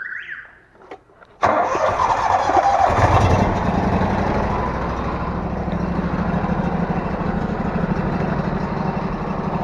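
Engine of a high-pressure drain-cleaning jetter starting abruptly about one and a half seconds in, then running steadily with a pulsing low hum.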